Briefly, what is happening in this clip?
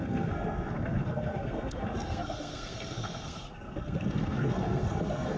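Scuba diver breathing through a regulator underwater: a short hiss on each inhale.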